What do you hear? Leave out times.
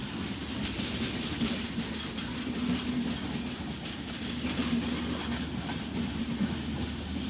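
Passenger train coaches rolling past on the track, their wheels clattering over the rail joints.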